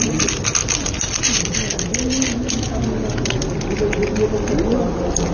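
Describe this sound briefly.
Cats crunching dry kibble.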